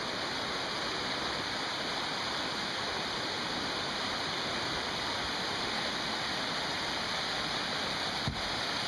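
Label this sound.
rapids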